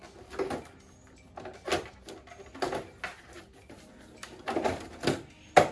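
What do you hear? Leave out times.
Plastic tank shroud of a BMW G310GS being pressed and worked onto the fuel tank: irregular knocks, rubbing and clicks as the panel and its clips are seated.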